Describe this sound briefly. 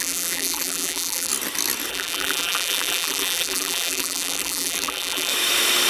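Electric hand mixer whipping cream in a glass bowl.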